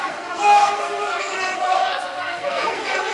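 Many voices talking and calling out at once in a large hall, a crowd of lawmakers with no single speaker standing out; one voice rises louder about half a second in.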